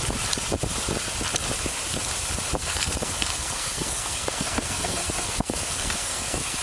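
Dog sled moving over snow: a steady hiss of the runners with frequent small knocks and rattles, and wind rushing over the microphone.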